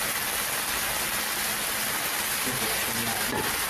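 Chopped vegetables and black beans sizzling in a stainless steel skillet with a steady hiss. Near the end the spatula knocks once, sharply, against the pan.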